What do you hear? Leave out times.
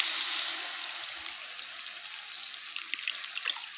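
Tamarind water being poured by hand from a bowl into an aluminium kadai of cooked-down masala.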